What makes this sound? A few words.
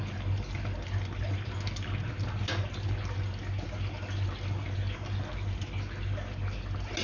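dishes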